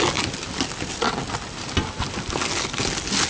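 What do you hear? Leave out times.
Plastic shrink-wrap being torn and crumpled off a cardboard card box by hand.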